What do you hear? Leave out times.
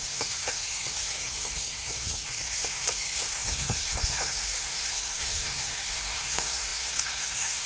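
Hot ghee sizzling in a large steel karahi over a wood fire, a steady hiss with a few sharp pops, while it is stirred with a spatula.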